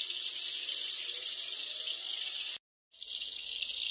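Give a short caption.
Tofu pieces frying in hot oil in a wok.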